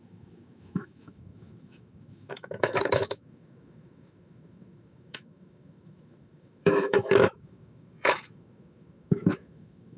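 Scattered handling noises from small objects on a desk: a few short scrapes and rustles, each under a second, with a sharp click about eight seconds in.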